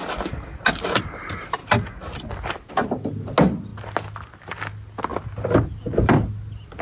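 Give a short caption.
Handling noises of work on a Jeep: irregular clicks, knocks and clatter as a fitting is tightened with a hex key, the hood is lifted, and cables are pulled from a zippered bag.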